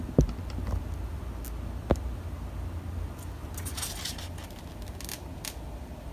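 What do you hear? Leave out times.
Multimeter test probe tips tapping and scraping against LED leads on a plastic breadboard.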